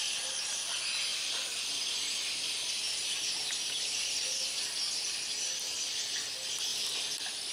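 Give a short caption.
Outdoor insect chorus of crickets or cicadas, trilling and buzzing steadily. A higher, thin trill drops out and comes back several times.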